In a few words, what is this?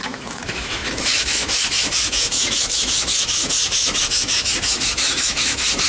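sandpaper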